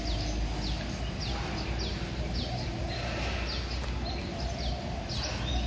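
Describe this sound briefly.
Small birds chirping outdoors.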